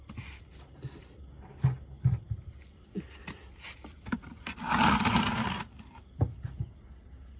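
Paddy straw mushrooms being picked by hand from a straw bed: scattered soft snaps, taps and rustles of straw. About four and a half seconds in there is a louder burst of rustling or scraping lasting about a second.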